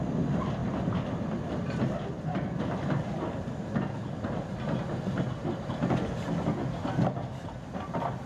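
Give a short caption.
Class 7F 2-8-0 steam locomotive 53808 running slowly past at close range, its wheels and motion clanking irregularly on the track.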